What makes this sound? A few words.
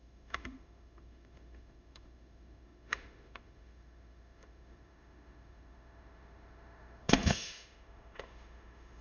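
nail gun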